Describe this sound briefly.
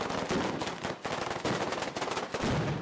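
A daytime batteria of firecrackers strung on overhead wires going off in a dense, rapid, continuous crackle of bangs.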